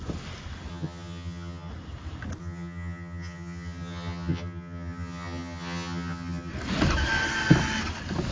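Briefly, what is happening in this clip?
Small-boat ambience on open water: water lapping against a bass boat's hull with a low wind rumble on the microphone.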